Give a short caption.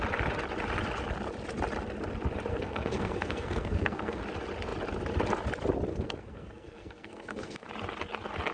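Mountain bike rolling fast over a dirt and gravel track: tyre noise with many small rattles and clicks from the bike over the rough ground.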